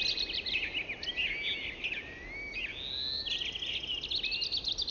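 Several songbirds chirping and trilling over one another, many short calls and quick sliding notes at once, over a steady outdoor background hiss.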